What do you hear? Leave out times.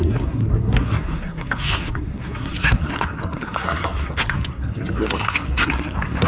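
Kayak paddle strokes.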